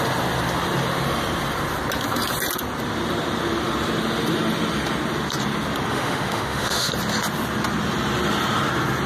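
Metal parts and tools clinking a few times as hands work on hoses and fittings in a car's engine bay, over a steady low hum.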